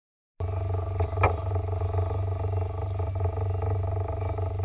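Boat's outboard motor running steadily, a low drone starting about half a second in, with a sharp knock about a second later.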